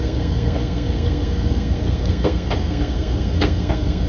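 Room tone in a small cabin: a steady low hum with a few faint clicks.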